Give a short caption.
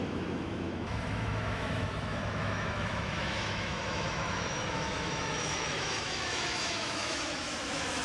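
Two Airbus A330 airliners on final approach, one after the other, passing low overhead with their landing gear down. The jet engines make a steady, loud noise with a high fan whine, and a phasing whoosh sweeps down and back up in pitch as each one goes over.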